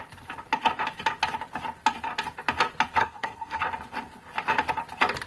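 Plastic toilet-seat mounting nut being unthreaded by hand from under the bowl: a run of quick, irregular clicks and scrapes of plastic threads and gloved fingers.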